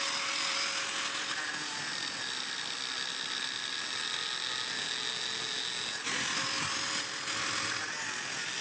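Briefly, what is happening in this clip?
Bosch angle grinder cutting through a motorcycle's steel centre stand with an abrasive disc, to free a stand whose pivot pin will not come out. It runs continuously, its motor whine coming through in stretches and changing several times as the disc bites into the metal and eases off.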